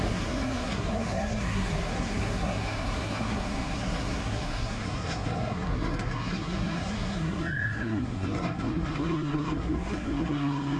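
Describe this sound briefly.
Race car engine under hard acceleration, heard inside the stripped, roll-caged cockpit on a fast lap: the note climbs slowly through the gears and falls back.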